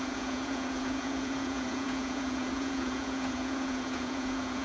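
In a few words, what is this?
blender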